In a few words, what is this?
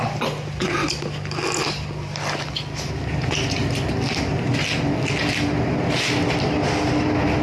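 towel rubbing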